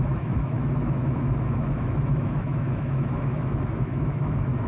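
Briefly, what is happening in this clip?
Steady road and engine noise inside a car cruising at about 55 mph.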